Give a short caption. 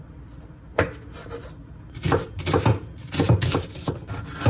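Cooking in a kitchen.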